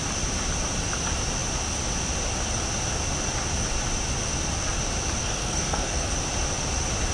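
Night insects chirring in a steady high-pitched drone, over a low background rumble.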